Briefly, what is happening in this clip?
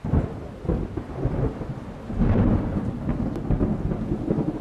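A deep, noisy rumble over a steady hiss.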